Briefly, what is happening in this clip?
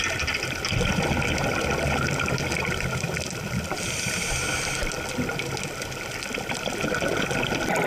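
Scuba regulator breathing heard underwater.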